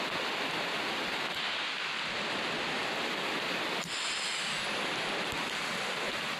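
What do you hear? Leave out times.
Steady rushing hiss of water, with a few faint sharp ticks on top.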